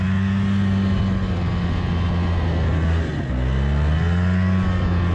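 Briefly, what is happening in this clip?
ATV engine running as the four-wheeler is ridden, its pitch rising and falling with the throttle.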